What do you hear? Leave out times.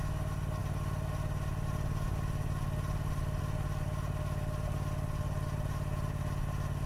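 Triumph Speed Twin 1200's 1200 cc parallel-twin engine running through its stock exhaust at a steady engine speed, its pitch holding without rising or falling.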